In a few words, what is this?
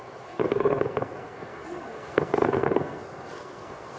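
fireworks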